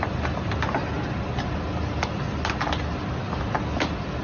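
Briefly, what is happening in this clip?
Irregular sharp clicks and taps, about a dozen, over a steady background hiss.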